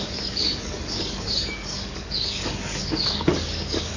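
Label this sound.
bird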